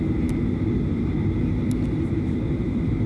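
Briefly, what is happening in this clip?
Boeing 737 jet engines running at low taxi thrust, heard inside the cabin as a steady low rumble with a faint high whine while the airliner taxis onto the runway.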